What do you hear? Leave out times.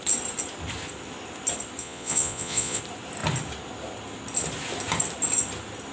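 Hand kneading a dough of soaked flattened rice, potato and wheat flour in a steel plate, with irregular light clinks and taps against the metal.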